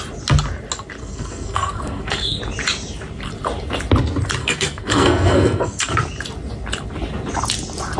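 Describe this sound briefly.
Close-miked chewing and wet mouth smacks of a person eating oily pork pickle with rice, with many short, irregular clicks.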